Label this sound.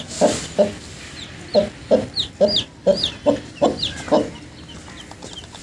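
hen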